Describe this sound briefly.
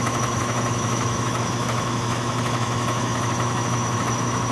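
A few scattered clicks and knocks of metal being handled.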